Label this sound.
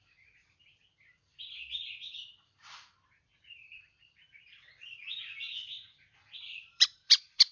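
shama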